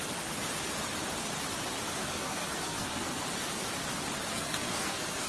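Fast-flowing mountain stream rushing steadily over rocks and small cascades.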